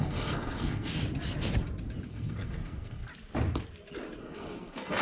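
Microphone handling noise and low rumble as a phone is held against a mountain bike's handlebar, with a run of small clicks and knocks and a louder rub near the end.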